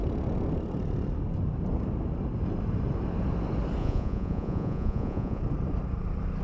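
Motorcycle riding at cruising speed on a highway: steady engine hum under heavy wind noise on the microphone. The sound cuts out for an instant near the end.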